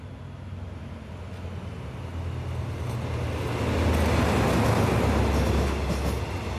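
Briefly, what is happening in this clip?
Hitachi diesel locomotive 4511 hauling a passenger train past.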